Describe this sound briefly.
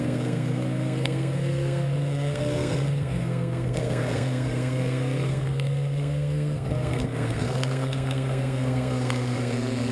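In-cabin sound of an IMCA Sport Compact dirt-track race car's four-cylinder engine.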